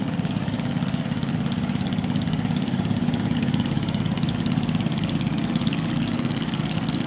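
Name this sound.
boat engine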